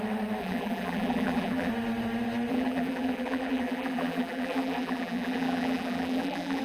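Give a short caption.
Multicopter's electric motors and propellers whining loud and steady, heard close up on the aircraft.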